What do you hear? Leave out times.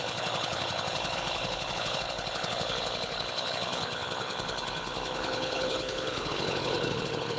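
Puch Maxi moped's two-stroke single-cylinder engine, converted to 70cc, running steadily with a fast, even firing beat just after being kickstarted from cold.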